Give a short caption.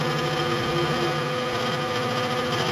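Milling machine running with a 3/4-inch cutter milling a shallow recess about 30 thousandths deep into magnesium: a steady, even-pitched machine hum.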